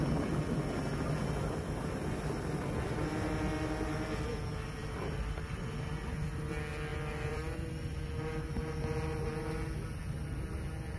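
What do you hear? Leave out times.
Small quadcopter drone's propellers buzzing in flight.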